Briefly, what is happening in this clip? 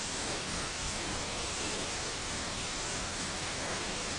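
Loud, steady hiss of even noise, like static, with no other sound and no change.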